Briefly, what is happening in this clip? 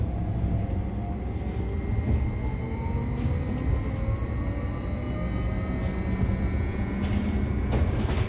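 Škoda 30Tr SOR trolleybus heard from inside the passenger cabin while driving.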